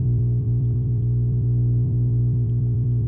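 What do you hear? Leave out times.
A steady low hum with several overtones, unchanging throughout.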